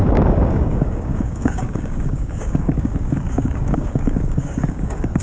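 Mountain bike ridden fast over a bumpy forest dirt path: dense, irregular rattling and knocking from the bike and the tyres on the rough ground, with a few sharper clicks.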